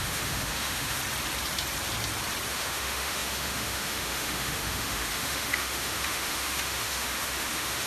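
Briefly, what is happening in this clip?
Steady rain falling on garden foliage and paving, an even hiss.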